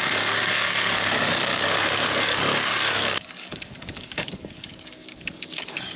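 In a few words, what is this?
power tool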